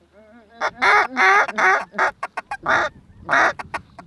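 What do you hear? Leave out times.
Duck quacking.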